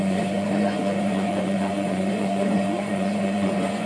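Hotpoint Aquarius WMF720 front-loading washing machine in its wash phase: the drum motor gives a steady hum while the wet, sudsy load turns in the drum.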